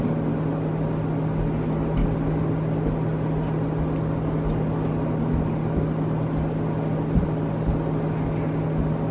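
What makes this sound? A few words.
room hum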